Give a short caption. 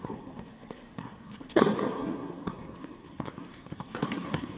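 Tennis rally on an indoor court.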